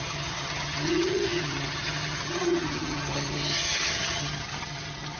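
Turkey and cheese frying on a hot electric griddle with a faint sizzle over a steady low hum, and a short louder burst of noise about three and a half seconds in.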